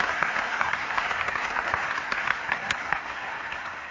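Large audience applauding, a dense steady clapping that dies down over the last second or so.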